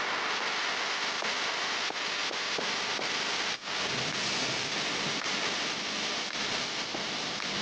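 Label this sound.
static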